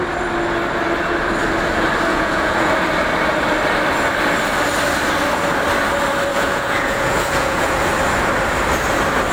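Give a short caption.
Metro train pulling into an underground station.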